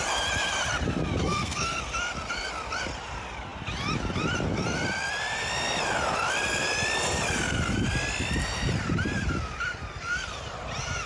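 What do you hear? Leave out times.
Kyosho Turbo Optima electric RC buggy with a Tamiya Superstock RZ brushed motor, its motor whine sweeping up and down in pitch again and again as it accelerates and slows around the laps, with bursts of low rumble underneath.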